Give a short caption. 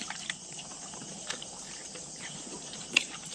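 People eating with their hands.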